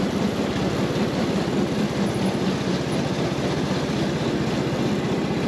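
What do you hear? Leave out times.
Go-kart engine running on track, its pitch rising and falling with the throttle, under heavy wind noise on an onboard microphone.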